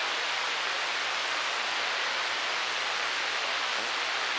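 CB radio receiver giving steady static hiss on channel 28, between voice transmissions from distant stations.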